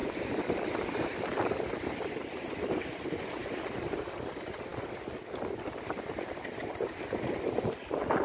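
Seawater sloshing and gurgling irregularly in the gaps between concrete breakwater tetrapods, with a louder surge near the end.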